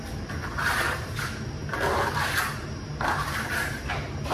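Steel trowel scraping and spreading wet cement base-coat plaster on a wall in a series of uneven strokes, about one a second.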